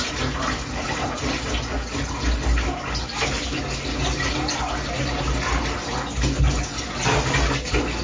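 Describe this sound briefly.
Water running from a kitchen tap into a stainless steel sink as a fish is rinsed and cleaned under it, with a few brief knocks against the sink.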